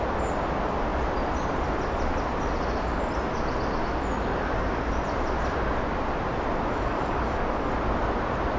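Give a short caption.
Meadow insects trilling in a fast, even, high-pitched pulse over a steady outdoor hiss.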